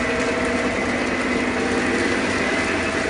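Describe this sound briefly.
Lionel O-gauge model train running steadily on three-rail track, locomotives and passenger cars rolling by with an even mechanical hum.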